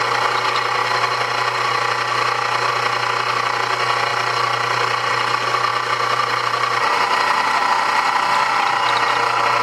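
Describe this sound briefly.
Drill press running with its bit cutting through a steel tomahawk handle plate.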